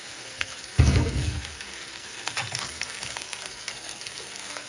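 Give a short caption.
Shrimp sizzling in a hot nonstick wok with onion and ginger.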